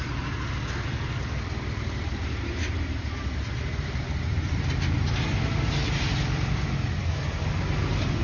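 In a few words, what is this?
bulldozer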